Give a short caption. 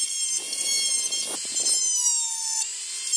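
Handheld rotary tool with a thin bit cutting into a plastic battery shell to enlarge a hole.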